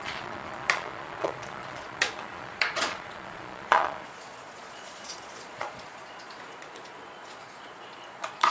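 Hard plastic clicks and knocks as the cover of a car's underhood fuse and relay box is unclipped and lifted off and the fuel pump relay is pulled from its socket. The loudest knock comes about three and a half seconds in, with a quick cluster of clicks near the end.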